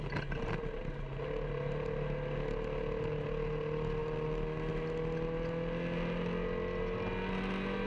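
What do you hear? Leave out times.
MG Metro race car's four-cylinder A-series engine heard from inside the cabin, pulling hard with its pitch climbing slowly over long stretches. A few brief dips break the climb where the driver lifts or changes gear.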